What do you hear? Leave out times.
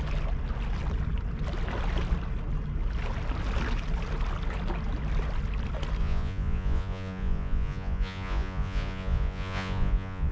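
Wind rumbling on the microphone.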